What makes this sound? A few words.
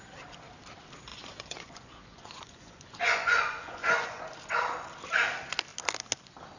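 dog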